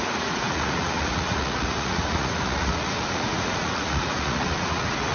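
Water rushing steadily over a river weir and churning into white water below it, an even, unbroken roar.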